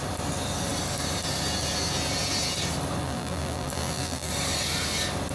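Steady low background rumble with a few faint light ticks of knitting needles working yarn.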